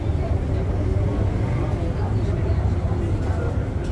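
Indistinct chatter of people talking over a steady low rumble.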